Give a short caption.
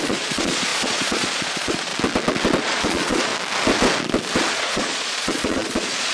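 Firestar Rampage XL 136-shot fireworks cake firing.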